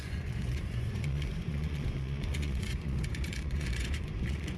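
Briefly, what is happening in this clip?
Steady low rumble of wind and road noise from a moving motorbike, with scattered light rattles and clicks.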